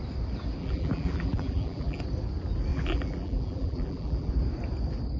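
Footsteps crunching on a dry dirt track: a few scattered steps and light clicks, the sharpest about one and a half seconds in. Under them runs a low wind rumble and a steady high-pitched hum.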